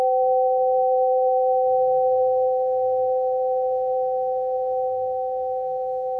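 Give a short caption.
Two tuned metal tubes of a Pythagorean tone generator ringing together a perfect fifth apart, a pure sustained two-note chord. It holds steady.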